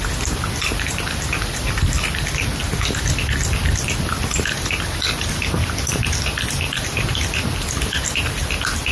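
A Bolonka Zwetna dog lapping milk from a small glass bowl: a faint, quick, irregular run of tongue laps, several a second.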